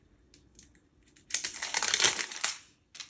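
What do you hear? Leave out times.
Handling of cosmetics: scattered small plastic clicks and taps as the lipstick is put down and a lip gloss tube is picked up.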